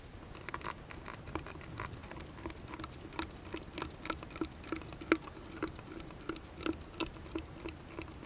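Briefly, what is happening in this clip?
Plastic keycaps being pressed onto the exposed switch stems of a SteelSeries Apex Pro TKL mechanical keyboard.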